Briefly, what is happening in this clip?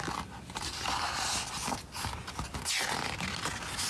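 Paper pages of a picture book rustling as they are handled and turned by hand.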